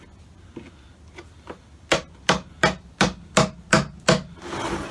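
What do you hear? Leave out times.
A wood chisel being struck repeatedly as it cuts into the edge of an old wooden hive box.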